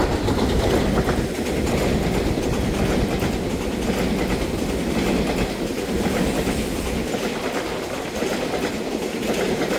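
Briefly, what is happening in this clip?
Twelve-car EMU3000 electric multiple unit express passing close by, its wheels clicking over the rail joints in a steady clatter.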